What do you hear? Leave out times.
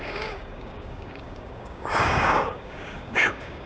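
A man grunting and breathing hard with effort as he strains through heavy reps to failure on a chest press machine: several short separate bursts.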